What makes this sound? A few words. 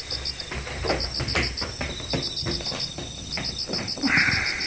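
cricket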